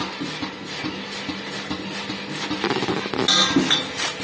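Potato being rubbed down a stainless steel box grater in quick scraping strokes, with a sharp metal clatter about three seconds in and a smaller one about a second later as the grater knocks against the steel plate beneath it.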